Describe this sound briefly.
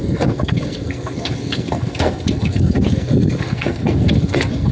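River water lapping and splashing irregularly against the hull of a small boat, with wind on the microphone.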